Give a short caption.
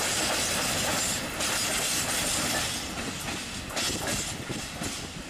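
Freight train of open wagons behind a T448p diesel shunting locomotive rolling away, wheels clacking over the rail joints.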